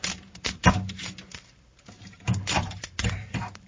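Thin 3D-printed PLA baseplates clicking and snapping in the hands as fused printed layers are pried apart: an irregular run of sharp clicks, the loudest about a second in.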